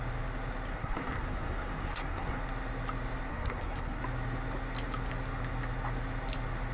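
Scattered faint, sharp clicks at irregular intervals over a steady low electrical hum.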